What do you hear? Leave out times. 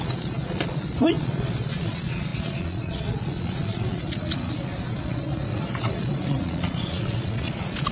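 Steady high-pitched insect drone.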